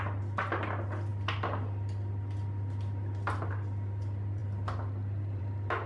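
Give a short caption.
A dozen or so light, irregular clicks and taps as garlic cloves are sliced by hand with a small knife and the slices drop onto a metal roasting tray. A steady low hum runs underneath.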